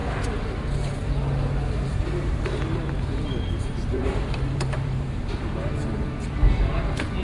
On the square in front of the church the organ is still audible, but the people, already preparing for the party at the evening do not care.
Aarau, Switzerland